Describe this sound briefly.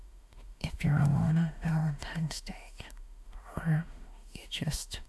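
Close-microphone ASMR whispering and mouth sounds in short bursts.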